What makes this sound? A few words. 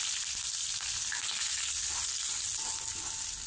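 frying oil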